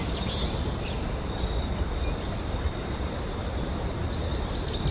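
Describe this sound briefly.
Outdoor countryside ambience: songbirds chirp and trill in short, repeated phrases over a steady high insect drone. Under them runs a low rumble that swells now and then.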